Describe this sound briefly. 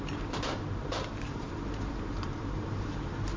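Metal spoons clinking against earthenware pots and a ceramic bowl as bean toppings are scooped.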